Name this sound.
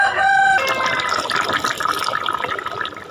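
rooster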